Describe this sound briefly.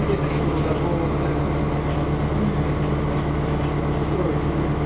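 Cabin sound of a NefAZ-5299-40-52 city bus under way: a steady engine and drivetrain drone with a strong low hum, even in level throughout.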